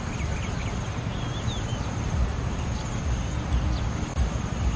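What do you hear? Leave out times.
An insect's thin, steady high-pitched drone over a low rumble.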